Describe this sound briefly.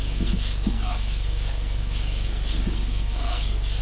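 Palm rubbing body cream into the bare skin of a forearm.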